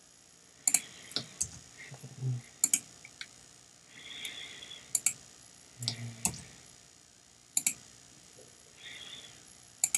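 Computer mouse clicking: sharp, separate clicks spread through a very quiet room, several of them in quick pairs, with a few faint thuds between them.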